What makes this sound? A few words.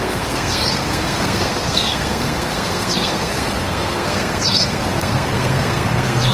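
bird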